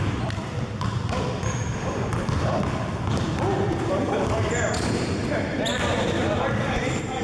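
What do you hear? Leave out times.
Basketball bouncing repeatedly on a gym floor during live play, with sneakers squeaking on the court.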